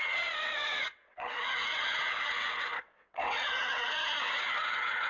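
Horse neighing: three loud, harsh, high calls with a wavering pitch, each about one to two seconds long, separated by short gaps; the last call is the longest.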